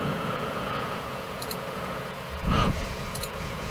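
A few faint computer mouse clicks against low room noise.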